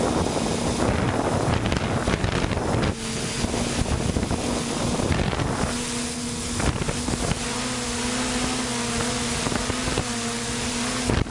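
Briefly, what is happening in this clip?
Electric motors and propellers of an FPV hexacopter humming steadily, picked up by its onboard camera, with heavy wind buffeting the microphone.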